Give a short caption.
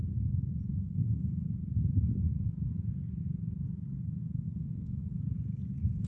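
Wind buffeting the microphone: a steady low rumble that rises and falls.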